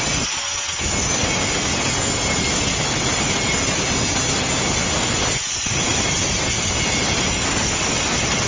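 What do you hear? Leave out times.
Angle grinder's abrasive disc grinding into the steel of an adjustable wrench: a loud, steady, high hissing whine.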